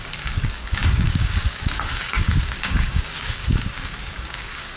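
Pork and onions sizzling in an enamel frying pan, a steady hiss with crackling pops, while a spoon stirs and knocks against the pan about twice a second until about four seconds in.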